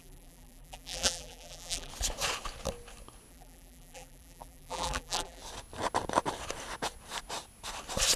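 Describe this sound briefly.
Samsung WF9700N3W front-loading washing machine on its wool cycle, its drum turning gently in two short spells. Water and the wet blanket load slosh and swish in irregular crackling bursts, with a quiet lull between the spells.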